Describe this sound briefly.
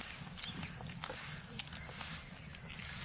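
Insects droning steadily in one high-pitched note, with scattered faint clicks and scuffs.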